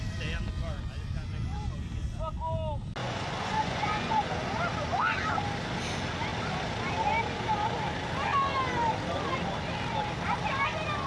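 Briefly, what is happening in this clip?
Crowd of onlookers chattering, many overlapping voices, over a steady low engine rumble.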